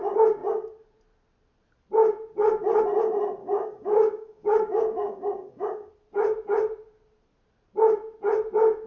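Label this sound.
dog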